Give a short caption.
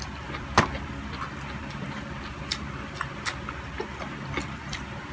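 Eating sounds from two people eating with their hands.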